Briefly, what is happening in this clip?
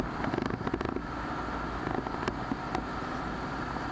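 Wind rushing and buffeting over the camera microphone.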